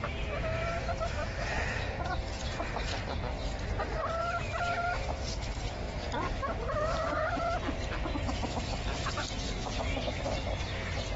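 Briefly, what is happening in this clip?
Several hens clucking, with scattered short calls that glide upward in pitch.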